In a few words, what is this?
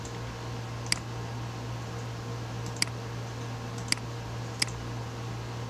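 computer mouse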